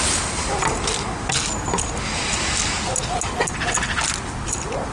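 Chickens pecking at mixed grain and seed in a plastic tub and a ceramic bowl, their beaks tapping and clicking against the containers and the seed. A couple of sharper taps come about one and one-and-a-half seconds in, then a quicker run of light clicks.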